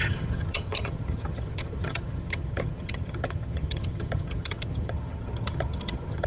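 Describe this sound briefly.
Irregular light clicks and taps of a hand tool loosening a 10 mm bolt on the wiring-harness cover.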